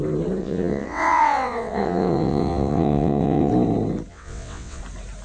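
A Bengal cat yowling during mating: one long, drawn-out caterwaul that rises in pitch about half a second in, then sinks low and stops suddenly about three and a half seconds in.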